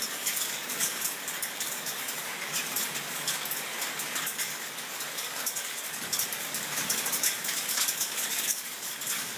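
Heavy thunderstorm rain pouring steadily, with many sharp ticks of drops striking hard surfaces close by.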